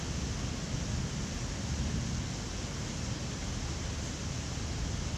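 Heavy thunderstorm rain falling steadily: an even, unbroken rush of noise, deep as well as hissing, with no thunderclap.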